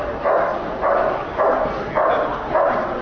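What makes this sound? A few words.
dog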